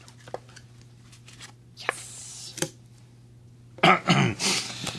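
Playing cards being handled and set down on a table: a few soft clicks and a brief sliding rustle, over a steady low hum. About four seconds in, a louder wordless man's voice sound takes over.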